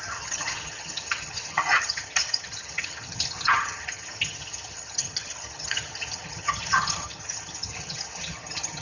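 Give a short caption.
Omelettes frying in hot oil on a flat griddle (tawa).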